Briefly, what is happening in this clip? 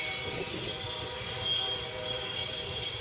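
A CSX freight train of autorack cars rolls past with a steady low rumble of wheels on rail.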